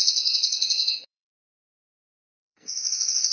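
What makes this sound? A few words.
crested jay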